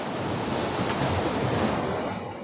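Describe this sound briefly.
Rough sea surging.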